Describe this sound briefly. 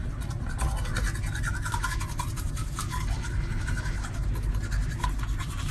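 Teeth being brushed with a toothbrush: quick, even scrubbing strokes that go on steadily.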